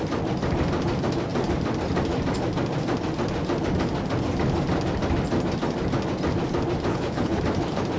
Inside the mill on the roof floor. The sound of a mechanic that is called Plansichter. Two wooden boxes that filter the floor and constantly swing on bamboo sticks.
Enscherange, Rackesmillen, Plansichter
Im Dachgeschoß der Mühle. Das Geräusch einer Konstruktion die Plansichter genannt wird. Zwei hölzerne Boxen die dazu dienen das Mehl zu filtern und mittels Unwuchtantrieb in ständiger Schwingung gehalten, an Bambusstangen befestigt sind.
Dans le moulin, à l’étage sous le toit. Le bruit du mécanisme intitulé planchister. Deux caisses en bois qui filtrent la farine en se balançant régulièrement sur des bâtons de bambou.
23 September, 21:04